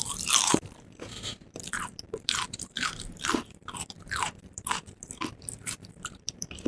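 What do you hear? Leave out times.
Biting and chewing crispy breaded fried chicken, the coating crunching loudly.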